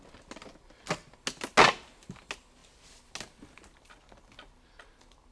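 Footsteps crunching and snapping over dry debris, broken wood and twigs: a run of irregular sharp cracks, the loudest about one and a half seconds in, then lighter scattered ticks.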